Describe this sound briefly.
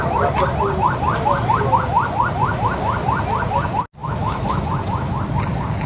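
Police car siren in a fast yelp.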